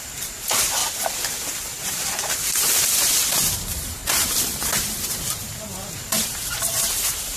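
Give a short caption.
Khukuri blade chopping into bamboo: about eight sharp, irregularly spaced blows.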